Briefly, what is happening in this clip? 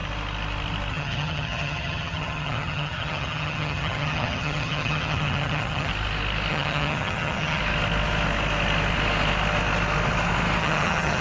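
Kubota L4708 tractor's 47-horsepower four-cylinder diesel engine running steadily under load as it pulls a rear disc ridger through dry soil, pushing earth with its front blade.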